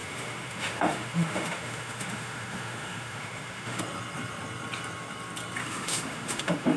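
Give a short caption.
Hands scrubbing a Belgian Malinois's wet, soapy coat, with squishing and splashing of water and scattered sharp clicks and knocks, a few louder ones.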